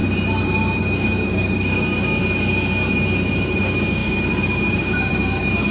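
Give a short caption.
Interior sound of a Bustech CDi double-decker bus: the engine runs with a steady high-pitched whine over its rumble.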